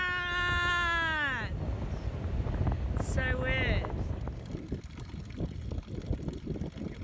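Strong wind buffeting the microphone with a steady low rumble. Over it, a person's voice holds one long high note for about two seconds, dropping in pitch as it ends, and gives a shorter call about three and a half seconds in.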